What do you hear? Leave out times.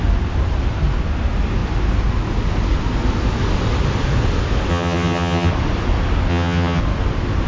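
Steady city road traffic along a riverside quay, swelling and easing as vehicles pass, with a low rumble of wind on the microphone.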